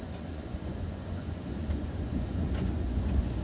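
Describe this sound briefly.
Steady low rumble of a KSRTC Volvo coach on the move, its engine and road noise.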